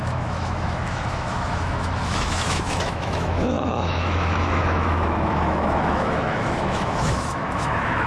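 Motor vehicles going past on a road, with a steady low engine hum that swells for a couple of seconds midway, and a short knock about seven seconds in.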